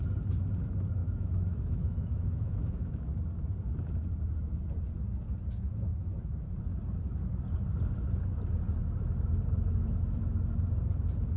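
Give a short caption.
Bristol RE bus's rear-mounted Leyland diesel engine running as the bus drives along, heard from inside the saloon.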